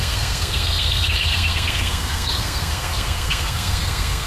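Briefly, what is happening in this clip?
Birds chirping, with short high calls and quick trills coming in several runs, over a steady low outdoor rumble.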